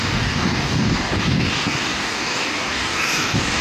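Steady low outdoor background rumble, a faint murmur of voices in the first couple of seconds.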